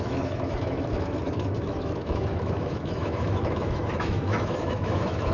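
Oyster boat's engine and dredge winch running steadily as the oyster dredge is hauled up from the reef: a low, even engine hum under busy mechanical noise.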